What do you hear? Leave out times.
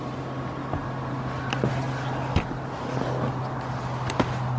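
A van door opening with a loud thud.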